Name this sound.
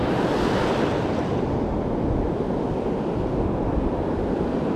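ocean surf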